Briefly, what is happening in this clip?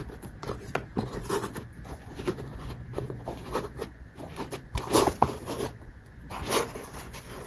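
Handling noise of a canvas-and-suede Nike SB Chron 2 skate shoe.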